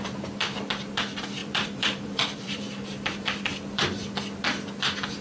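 Chalk writing on a blackboard: about a dozen sharp, irregularly spaced taps as the chalk strikes the board with each stroke, starting about half a second in.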